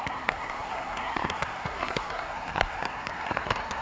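Heavy rain falling on floodwater: a steady hiss with irregular sharp ticks of single drops landing.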